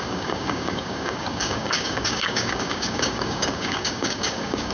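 A person chewing a mouthful of cooked squash and string beans, with soft, scattered mouth clicks and smacks and one sharper click about two and a half seconds in.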